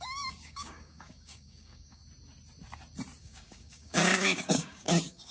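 A dog vocalizing: a few short, high, wavering whines at the start, then a run of loud, rough barks or growls from about three and a half seconds in.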